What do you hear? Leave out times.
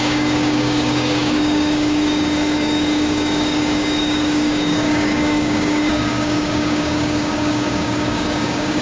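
Laguna CNC router running, its spindle holding one steady tone over a loud, even rush of air as the head travels over the vacuum table.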